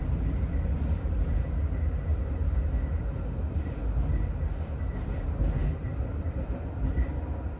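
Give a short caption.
Tram running along its line, heard from on board.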